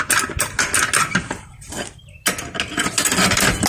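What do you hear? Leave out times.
Hydraulic trolley jack being pumped to lift a car.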